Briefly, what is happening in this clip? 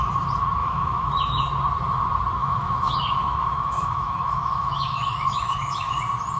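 Steady drone of a chorus of 17-year periodical cicadas, holding one pitch, with songbirds chirping in short calls over it.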